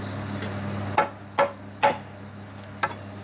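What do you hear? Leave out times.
A heavy cleaver chopping a notch into a green bamboo pole: groups of sharp knocks with pauses between.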